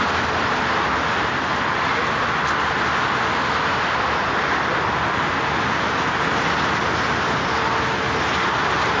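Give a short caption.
Jet airliner engines running steadily.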